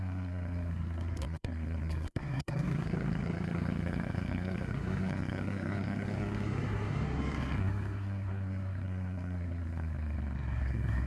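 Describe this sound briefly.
Honda Varadero XL1000's 90-degree V-twin engine running under way, its revs rising and falling with the throttle.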